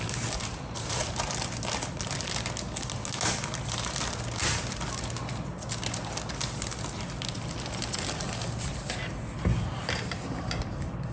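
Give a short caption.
Clear plastic bag crinkling and rustling as plastic model-kit sprues are handled and drawn out of it.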